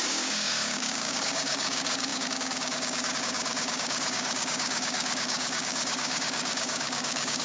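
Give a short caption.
Hot-rodded Briggs & Stratton Raptor 5 hp single-cylinder flathead engine, with a 233 reground cam and bored-out carburetor, running loud and steady through its pipe header.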